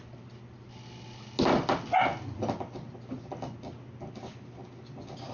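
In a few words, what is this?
dog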